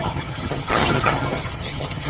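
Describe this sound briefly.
Belt-driven 1910 Columbia hay baler running.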